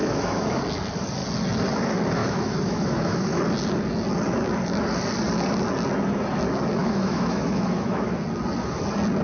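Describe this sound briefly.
Jet engines of an Avianca Cargo Airbus A330 freighter at climb power just after takeoff.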